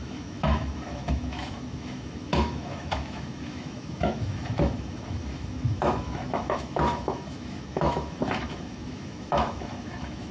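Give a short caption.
A jar knocking and tapping on a floured cutting board as it is used to roll and press out rounds of dough.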